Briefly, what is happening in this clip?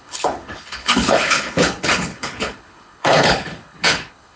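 Rummaging in a wardrobe as a hard-shell suitcase is pulled out and set on the floor: a string of knocks and rustles.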